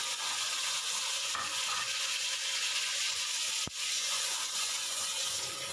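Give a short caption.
Yogurt and spice mixture sizzling in hot oil in a stainless steel pot, a steady loud hiss.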